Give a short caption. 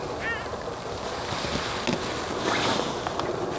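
A flock of ruddy shelducks calling in flight.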